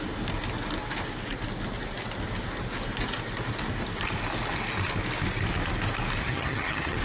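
Three-rail O-gauge model trains running on tubular track: a steady rumble of motors and wheels with rapid clicking as the wheels cross the rail joints. The sound grows louder from about halfway through as a train of passenger coaches passes close by.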